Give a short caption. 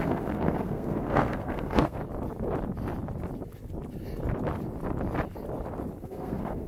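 Wind buffeting a body-worn camera's microphone while its wearer runs, a steady rumbling rush with scattered thuds of footfalls on tarmac.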